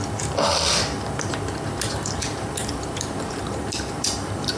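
Close-up eating sounds: a short, loud breathy hiss about half a second in, then scattered small wet clicks and smacks of chewing and of fingers working rice on the plate.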